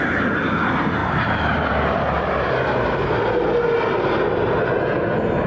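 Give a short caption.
An F-22 Raptor and a P-38 Lightning flying past together in formation.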